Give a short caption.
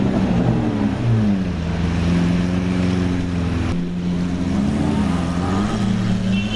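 Lamborghini Aventador V12 engines revving as supercars crawl past, the pitch jumping up and down with throttle blips.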